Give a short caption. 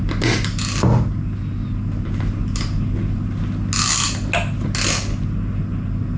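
A few sharp knocks and scrapes of parts being handled on the RC car.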